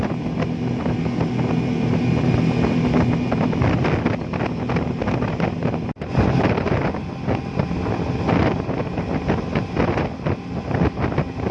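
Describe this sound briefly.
Twin Yamaha 200 hp four-stroke outboard motors running at speed, a steady engine drone under the rush of spray and wind on the microphone.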